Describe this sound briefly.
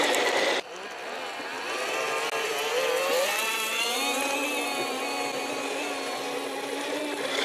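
Electric motors and gear drives of RC tracked snow vehicles, a Kyosho Blizzard SR and a Dickie Snowking toy groomer, whining as they drive through snow. The pitch rises and falls with the throttle.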